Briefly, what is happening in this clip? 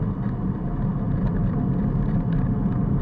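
Wind buffeting the microphone of a bicycle-mounted camera while riding at speed, with a steady low rumble of tyres on asphalt.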